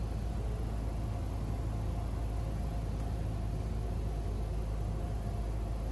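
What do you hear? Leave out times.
Cessna 182's single six-cylinder piston engine and propeller droning steadily, heard from inside the cabin on a landing approach.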